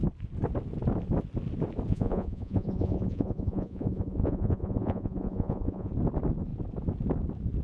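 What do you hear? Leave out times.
Wind buffeting the microphone of a camera carried on a moving bicycle, with frequent small knocks and rattles as the bike rolls over the pavement.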